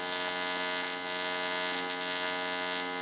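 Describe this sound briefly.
AC TIG welding arc on aluminium during a manual fillet weld: a steady buzzing hum at one unchanging pitch.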